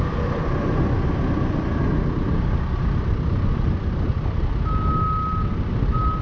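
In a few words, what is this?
bulldozer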